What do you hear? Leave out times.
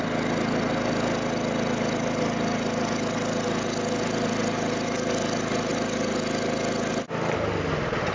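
Small petrol engine running steadily at constant speed, driving the demo machinery.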